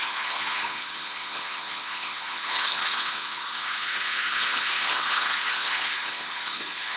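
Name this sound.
angle grinder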